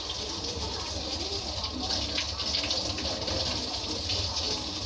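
Kitchen tap running steadily into the sink, with hands rubbing and rinsing something under the stream.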